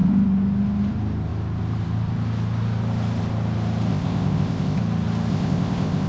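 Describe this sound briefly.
Bass boat's outboard motor revving up.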